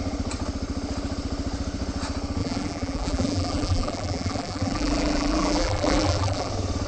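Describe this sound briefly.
Trail motorbike engine running as the bike is ridden slowly over a rough, wet track, the engine note rising and falling a little.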